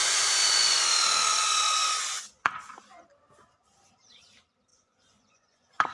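Corded electric drill boring a hole into the wooden body of a hand plane, running steadily with a faint rising whine for about three seconds and then stopping. Two sharp clicks follow, the first just after the drill stops and another near the end, with faint handling noise between them.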